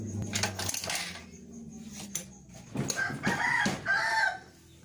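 Honda Supra X 125 four-stroke engine being kick-started, turning over roughly with a rattle and a few sharp clicks: the engine has lost compression and makes a rough noise in the cylinder block. About three seconds in, a rooster crows loudly, drowning it out, and the crow ends a little before the close.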